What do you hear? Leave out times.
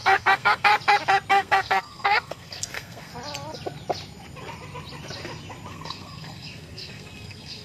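Chickens clucking.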